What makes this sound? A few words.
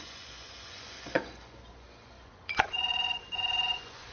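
telephone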